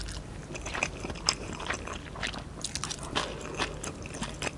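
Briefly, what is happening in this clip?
Close-miked eating sounds: a person chewing stir-fried instant noodles (Maggi goreng), with many short sharp mouth clicks and smacks at irregular intervals.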